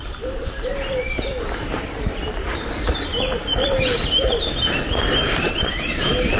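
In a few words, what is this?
birds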